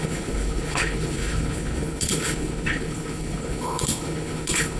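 A handful of faint, scattered clicks from a computer mouse over a low, steady room hum.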